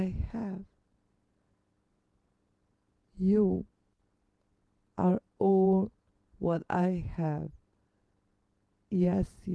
Speech > Solo speech
Vocal - I Thank You For Being You
For free. Thank you very much for YOUR attention.
american, english, female, speak, talk, vocal, voice